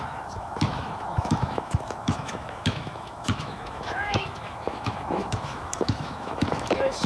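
Footsteps on a hard outdoor surface: irregular knocks about twice a second as someone walks.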